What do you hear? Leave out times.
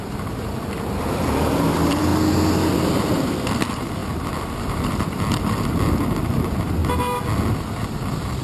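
Busy city street traffic heard from a bicycle in the road: engines of a bus, taxis and cars running close by, with car horns honking.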